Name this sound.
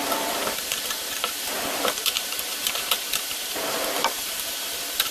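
parts handling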